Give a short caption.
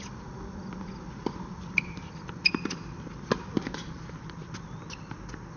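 Tennis ball being hit with rackets and bouncing on a hard court during a rally: irregular sharp pops, some loud and close, others fainter, over a low steady hum.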